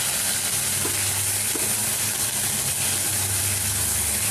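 Freshly added grated onion sizzling steadily in hot oil in a kadai, with a wooden spatula stirring it.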